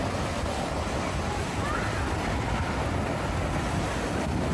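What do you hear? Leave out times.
Lake Michigan waves washing onto the beach, with wind buffeting the microphone.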